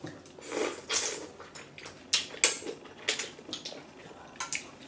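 Close-up eating sounds: udon noodles being slurped and chewed, in a string of short, irregular slurps, with light clicks of chopsticks on bowls.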